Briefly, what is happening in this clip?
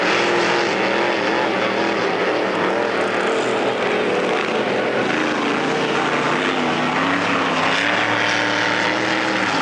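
Racing powerboat engine running hard at speed, a loud steady drone whose pitch wavers up and down.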